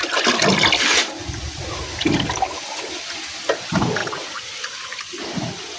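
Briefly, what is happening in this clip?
Fermented clove liquid being scooped from an aluminium pot with a plastic cup and poured into water-filled plastic chicken drinkers, splashing in several separate pours.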